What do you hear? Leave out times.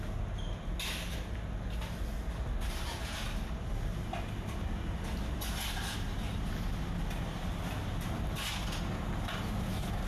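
Steady low drone and hum of the ferry's engines and machinery heard inside the passenger deck.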